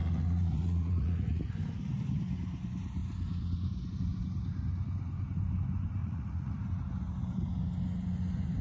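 Engine of a combine rice harvester running steadily at an even speed: a strong low hum with a dense mechanical rush over it.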